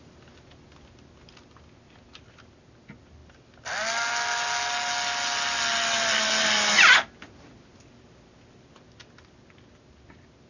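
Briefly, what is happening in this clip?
Small cordless electric screwdriver driving a B&W speaker woofer's mounting screws home. Its motor whines in separate runs.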